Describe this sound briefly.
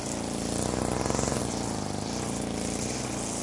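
NAC TP248-10SP 25 cc two-stroke petrol string trimmer running while its line head cuts short grass, the engine speed rising and falling with the throttle. The swish of the line through the grass comes and goes.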